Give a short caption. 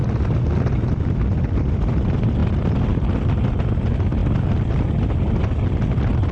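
A bass boat running at speed: heavy wind buffeting the microphone over the steady drone of the motor and the rush of water off the hull.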